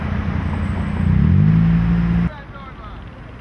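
A car driving past close by, its engine hum rising in pitch and growing louder about a second in, then cut off abruptly a second later, leaving a much quieter background.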